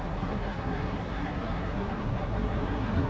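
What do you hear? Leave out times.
Car engine running with a steady low rumble.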